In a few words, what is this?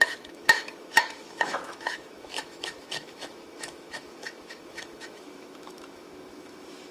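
knife chopping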